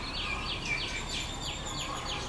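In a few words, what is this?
bird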